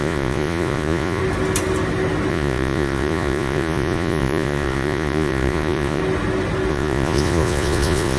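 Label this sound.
pouring liquid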